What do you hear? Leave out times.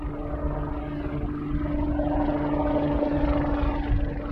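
Westland Sea King helicopter flying overhead: a steady rotor chop under a constant whine.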